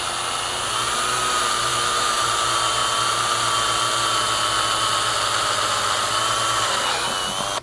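Cordless drill with a 1/4-inch bit running steadily as it bores through plastic trim, its motor whine stepping up in pitch about half a second in. The pitch sags slightly near the end before the drill stops suddenly.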